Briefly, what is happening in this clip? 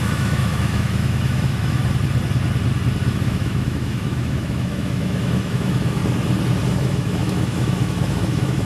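Car engine idling steadily with a deep, even exhaust note.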